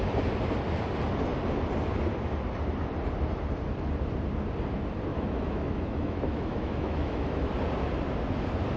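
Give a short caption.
Freight train rolling past at close range.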